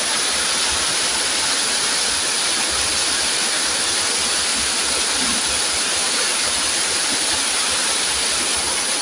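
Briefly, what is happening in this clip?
Muddy monsoon floodwater rushing over a low stepped weir and churning through the rocks below.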